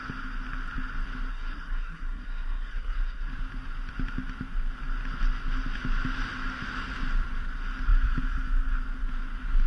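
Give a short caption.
Wind buffeting a GoPro camera's microphone during a downhill ski run, a steady, rumbling rush, with the sound of skis sliding on packed snow.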